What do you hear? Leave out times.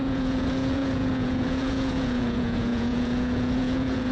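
Skyhunter FPV plane's electric pusher motor and propeller in flight: a loud, steady whine that wavers slightly, over wind rush on the microphone.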